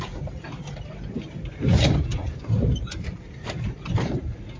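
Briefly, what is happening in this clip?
Suzuki Sidekick crawling down a rough, rocky dirt track, heard from inside the cabin: a low engine rumble under irregular thumps and rattles as the body jolts over the rocks.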